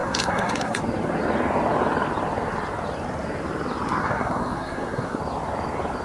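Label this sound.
air gun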